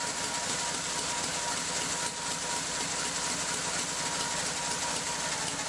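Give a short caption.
Vintage Indian motorcycle's V-twin engine running steadily on its stand.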